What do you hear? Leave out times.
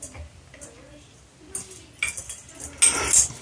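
Small clicks and clinks of a ceiling fan light switch's pull chain being fed through the fixture's hole.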